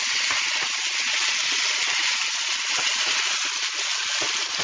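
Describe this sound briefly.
Spice-coated chicken pieces sizzling in oil in a stainless sauté pan while being stirred with a wooden spoon, a steady hiss.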